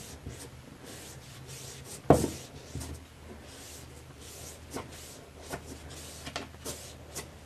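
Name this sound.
printer roller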